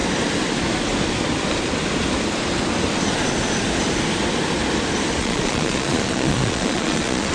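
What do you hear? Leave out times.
Water pouring from a small spillway and churning white in the pool below: a steady rushing noise.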